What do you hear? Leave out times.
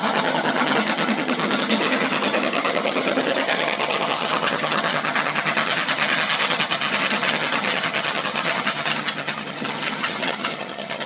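Steam-hauled passenger train running past on the West Highland line, with the rapid clickety-clack of carriage wheels over the rail joints.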